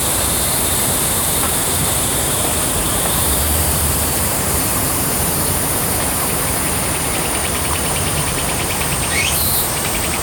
Woody House, 桃米里 Puli Township, Nantou County - Birds singing
Birds singing, Cicadas cry, Frog calls
Zoom H2n MS+XY